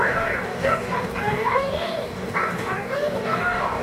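A child's high voice humming or singing softly without words, a string of short notes that each rise and fall.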